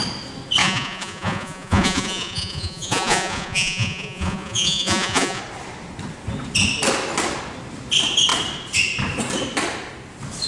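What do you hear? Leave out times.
Squash rally.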